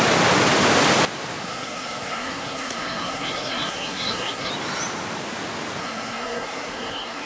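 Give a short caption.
A steady rushing roar of water bursting from a blasted dam.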